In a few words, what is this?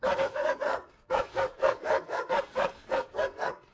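dog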